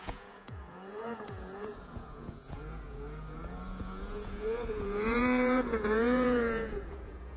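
Snowmobile engine revving as the sled rides through deep powder, its pitch rising and falling again and again with the throttle. Loudest as it passes close by about five to seven seconds in.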